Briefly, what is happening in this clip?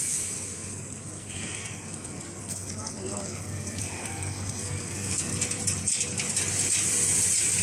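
Automatic chain link fence machine running, forming and weaving wire spirals into the mesh: a steady mechanical hum with repeated hissing surges.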